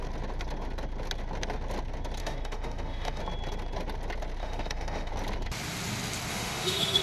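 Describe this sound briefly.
Heavy rain falling, steady and hissing.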